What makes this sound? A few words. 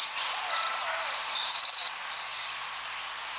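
chirping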